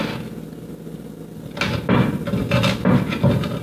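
Knife sawing through a hard-baked pizza crust, crunching and knocking against the board beneath in a run of short strokes through the second half.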